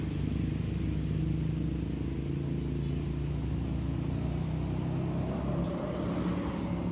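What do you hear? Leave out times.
Road traffic led by the diesel engines of large coach buses running past and approaching, a steady engine drone with tyre noise.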